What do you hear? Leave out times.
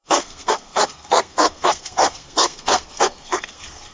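Hedgehog snuffling.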